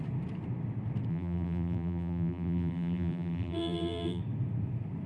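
Steady road and engine noise inside the cabin of a Mahindra XUV300 on the move. A vehicle horn beeps once, for about half a second, a little after three and a half seconds in.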